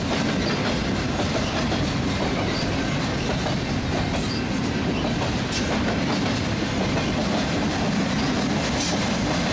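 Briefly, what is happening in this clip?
Double-stack intermodal freight train's well cars rolling past at a steady speed: a continuous loud rumble of steel wheels on rail, with scattered sharp clicks of wheels over the track.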